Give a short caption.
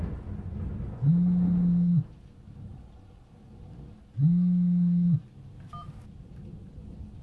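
Mobile phone vibrating for an incoming call.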